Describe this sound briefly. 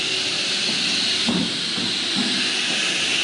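Electric-driven homemade firewood machine running at speed just after being switched on: a steady high whine and hiss.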